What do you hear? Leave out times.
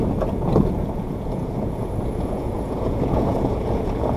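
Suzuki Jimny crawling over a rough gravel riverbed track, heard from inside the cabin. The engine runs low under a steady rumble of tyres on stones.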